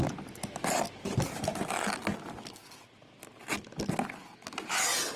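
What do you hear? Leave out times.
Cardboard shipping case being handled and opened by hand: scattered knocks, taps and scrapes of cardboard.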